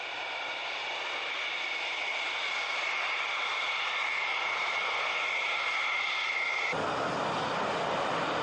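Military fighter jet engines running on a runway: a loud jet roar with a steady high turbine whine, growing louder. About six and a half seconds in, the whine cuts off abruptly and a deeper, fuller roar takes over as a second fighter makes its takeoff run.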